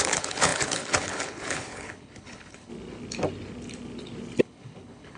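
Close, crisp crunching and crinkling for about two seconds as spicy queso crackers are chewed and the crackers' plastic bag is rustled, then a single light click about three seconds in.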